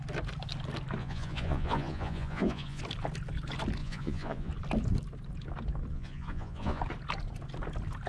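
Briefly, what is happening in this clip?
Water lapping and sloshing against a small outrigger boat's hull, with scattered sharp knocks on the boat and a steady low hum underneath.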